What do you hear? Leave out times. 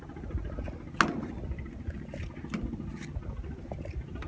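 Handheld camera microphone noise outdoors: a low steady rumble with scattered light clicks and taps.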